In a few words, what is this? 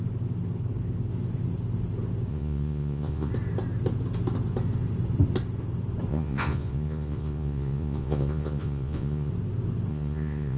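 keyboard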